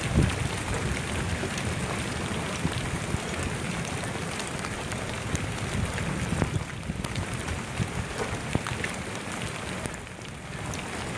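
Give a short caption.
Rain and hail coming down steadily on a lawn: a continuous hiss of falling water, dense with small ticking impacts.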